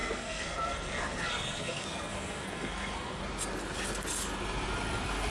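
Outdoor ambience: indistinct distant voices over a steady low background rumble, with a brief high hiss about three and a half seconds in.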